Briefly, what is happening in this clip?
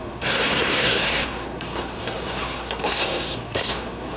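Sliding-blade paper trimmer cutting a sheet of printer paper.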